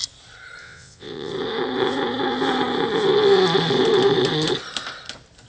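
Domestic cat giving one low, steady growl lasting about three and a half seconds while being stroked. It is the grumpy, defensive growl of a cat that is in pain and does not feel well.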